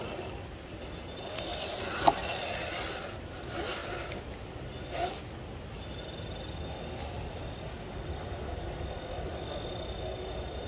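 Scale RC rock crawler on a Power Hobby 10.2 chassis climbing a boulder: its small electric motor and drivetrain whir while the tires scrabble and scrape on the rock. A sharp knock comes about two seconds in.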